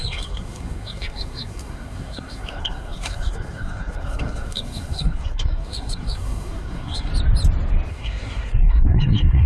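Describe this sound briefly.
Young Plymouth Rock and Campine chickens peeping, with many short high chirps and some clucking.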